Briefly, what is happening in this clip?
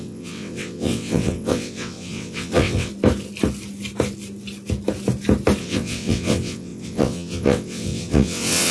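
An old hand masher tamping cooked meat down into a plastic bag.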